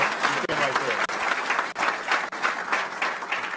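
Audience applauding, with a man talking under it near the podium microphone; the applause thins out toward the end.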